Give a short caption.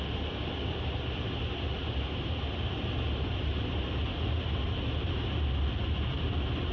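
Steady rushing noise with a deep rumble underneath, heard from inside a car's cabin, growing gradually louder.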